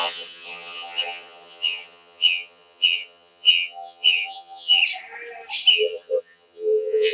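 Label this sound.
bird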